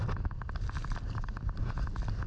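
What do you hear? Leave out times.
Sled sliding fast downhill over snow, heard as heavy wind buffeting and rumbling on the camera's microphone.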